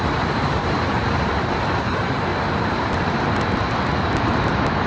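Steady low rumble of city background noise, with a faint steady high-pitched whine.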